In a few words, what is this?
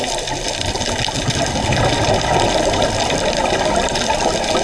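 water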